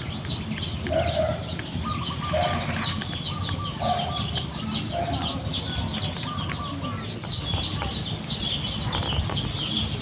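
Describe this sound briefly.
Outdoor rural ambience: insects keep up a high, fast, steadily pulsing trill throughout.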